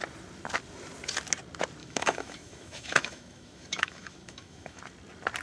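Footsteps on a rocky, gravelly mountain path: uneven crunching steps, about two a second.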